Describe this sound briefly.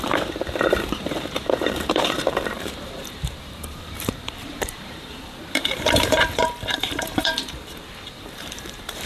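Metal spoon scraping and clinking against an enamel plate while food is spooned and pushed onto rice, in several short bursts with quiet gaps.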